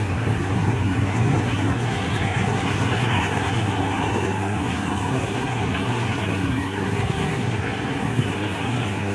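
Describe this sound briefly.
Diesel engine of a standing passenger train idling: a steady low drone that holds unchanged throughout.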